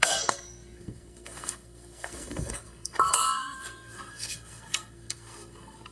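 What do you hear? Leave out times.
Sheet-metal and aluminium parts of a vacuum cleaner motor clinking and knocking as it is taken apart with a screwdriver and its fan cover is lifted off. A run of separate clinks.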